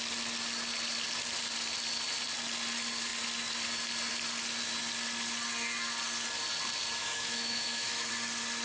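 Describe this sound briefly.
5-axis CNC machine running through a cut: a steady machine whine made of several held tones over a hiss.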